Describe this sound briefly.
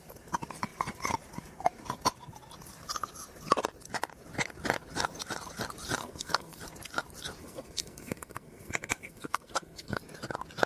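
Someone biting and chewing a hard, crunchy piece of food close to a clip-on microphone: a steady run of sharp, irregular crunches and crackles.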